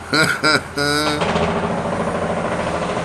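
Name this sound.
belt grinder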